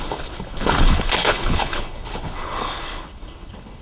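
Footsteps and rustling as someone walks over a debris-strewn barn floor, with a few sharp knocks and scrapes, loudest about a second in.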